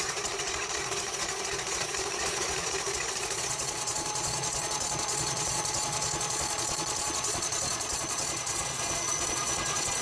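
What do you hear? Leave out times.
KitchenAid Classic stand mixer running steadily, its wire whisk beating egg whites in a stainless steel bowl into meringue.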